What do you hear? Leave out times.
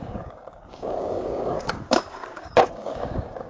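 Skateboard wheels rolling over rough concrete.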